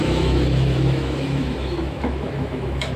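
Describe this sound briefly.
Metal spatula scraping and knocking against a metal wok as braised fish is scooped onto a plate.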